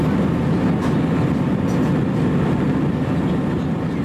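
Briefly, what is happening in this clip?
Steady cabin roar of an Airbus A320 in flight, engine and airflow noise heard from inside the cabin over the wing.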